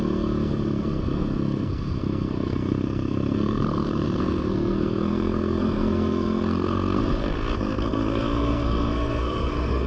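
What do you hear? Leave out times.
Off-road vehicle engine running continuously under way, its pitch dipping and climbing again a few times as the throttle eases and opens, over a heavy low rumble.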